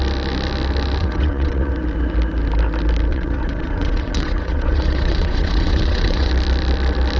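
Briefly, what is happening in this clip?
Motorcycle engine running steadily at low road speed, heard from a camera mounted on the bike, with a strong low rumble. A few short, sharp knocks break through.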